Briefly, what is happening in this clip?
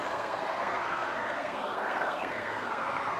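Bernzomatic propane torch on a 1-lb cylinder burning with a steady hiss as its flame is swept up and down a pine board to char the wood.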